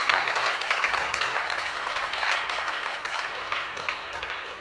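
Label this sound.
audience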